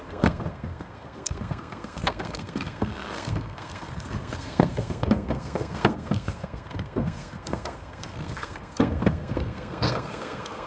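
Inline skates clicking and knocking on concrete at irregular intervals, over a steady low rumble.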